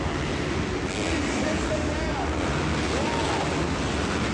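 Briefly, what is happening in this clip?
Several motocross bikes racing on an indoor dirt track: a continuous loud wash of engine noise, with short rising and falling revs as riders accelerate and back off.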